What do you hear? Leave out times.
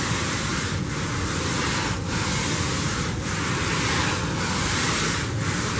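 Hand scrub brush rubbed back and forth across carpet pile.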